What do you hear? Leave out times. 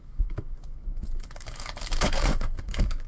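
Trading cards being handled by hand: a run of small clicks and flicks as cards are slid off the stack one by one.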